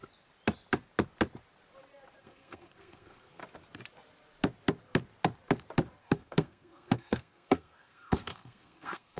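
Runs of sharp strikes from a metal hand tool working on a scrap tyre as it is cut into a planter, about three to four a second, with a quieter gap in the middle.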